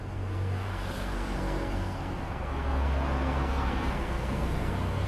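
Low rumble of a motor vehicle's engine running, building about half a second in and then holding steady.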